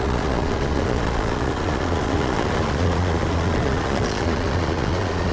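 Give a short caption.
Norfolk Southern GE Dash 8 and Dash 9 diesel-electric locomotives hauling a train, a steady low engine drone over continuous rolling rail noise.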